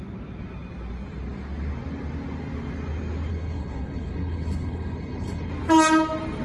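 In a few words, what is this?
train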